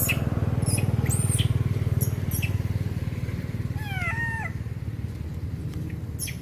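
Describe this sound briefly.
Macaque coo calls.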